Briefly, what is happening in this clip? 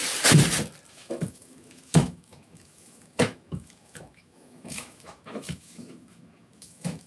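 Knife work on raw pork ribs on a wooden cutting board.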